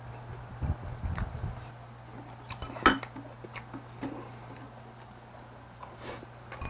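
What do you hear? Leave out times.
Mukbang eating sounds: metal chopsticks and spoon clinking against ceramic bowls.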